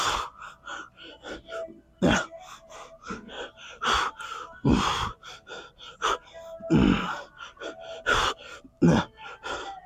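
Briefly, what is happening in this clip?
A man's hard, gasping breaths and strained exhales while straining through a heavy set of reps on a weight-stack machine.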